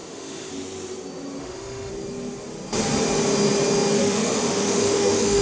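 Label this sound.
paint sprayer turbine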